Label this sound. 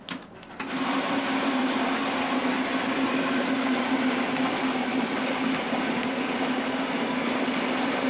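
hamburger patty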